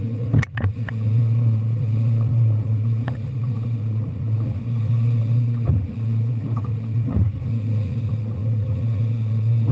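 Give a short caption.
Boat engine running steadily under way, with water rushing along the aluminium hull and a few sharp knocks as the hull slams into the chop.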